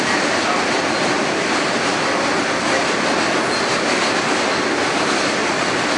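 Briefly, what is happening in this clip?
Steady running noise of an R160A subway car at speed, heard from inside the car: an even rumble and rush of the wheels on the rails, with no change in pace.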